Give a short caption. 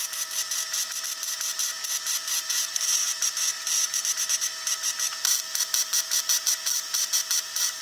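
MIG welding arc from a Longevity MigWeld 140 running .030" wire on C25 gas, crackling and buzzing steadily as it welds steel roll cage tubing.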